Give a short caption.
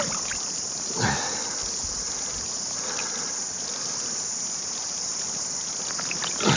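Steady, high-pitched chorus of insects.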